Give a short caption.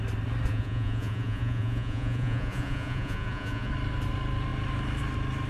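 2019 Suzuki KingQuad 750 ATV's single-cylinder four-stroke engine running at low trail speed, its pitch shifting with the throttle.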